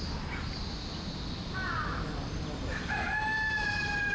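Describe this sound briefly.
A rooster crowing.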